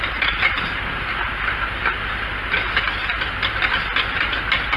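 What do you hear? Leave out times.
Wire whisk beating thick hot-process soap paste in a ceramic slow-cooker crock.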